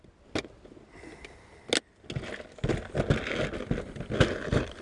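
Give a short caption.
Handling noise: a few sharp clicks and knocks.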